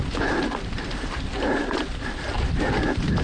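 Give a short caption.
A road bicycle riding over wet cobblestones: a dense, irregular clatter of knocks and rattles as the bike and camera are shaken by the stones.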